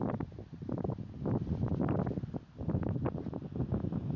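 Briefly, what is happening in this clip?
Wind buffeting a phone's microphone in loud, uneven gusts.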